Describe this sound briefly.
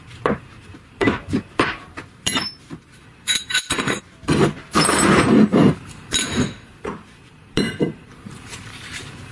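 Metal parts (steel washers, bushings, a steel plate and a bicycle sprocket cluster) being picked up and set down on a plywood workbench: a run of irregular clinks and knocks, some ringing briefly, with short scrapes as pieces are slid about.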